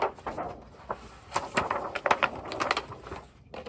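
Large stiff pages of an oversized picture book rustling and flapping as they are turned over on a chart easel, in two bouts of handling with sharp crinkles and knocks.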